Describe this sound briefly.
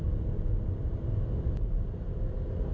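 Inside the cabin of a 2016 Mercedes-Benz CLA 250 Sport with its 2.0-litre turbocharged four-cylinder at full-throttle acceleration at high speed.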